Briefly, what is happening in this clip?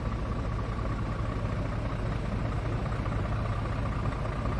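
Scania R450 tractor unit's 13-litre straight-six diesel engine idling steadily.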